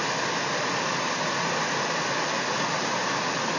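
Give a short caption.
Water pouring over a low concrete river weir: a steady, unbroken rush of flowing water.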